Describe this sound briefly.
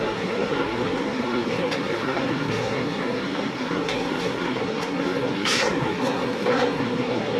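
A steady ventilation hum.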